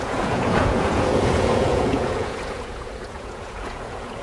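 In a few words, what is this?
rushing noise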